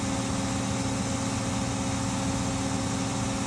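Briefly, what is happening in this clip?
Case 1570 tractor's diesel engine running at a steady, unchanging pitch under load as it pulls a five-bottom plow.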